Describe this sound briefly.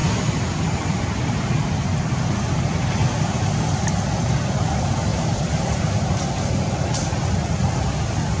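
Steady outdoor background noise: a constant low rumble with a hiss over it and no distinct events.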